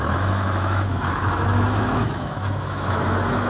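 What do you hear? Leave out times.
Belarus tractor's diesel engine working hard under load, pushing a stuck, brick-laden trolley.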